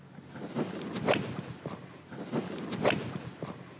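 A golf iron strikes the ball with a sharp, solid click; a second, similar click comes about two seconds later.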